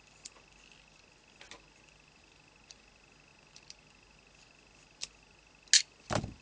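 A few small metal clicks as a Fuse tool's tip is worked on with scissors over its metal stand. Near the end comes a sharp metallic clack, then a louder knock that drops in pitch.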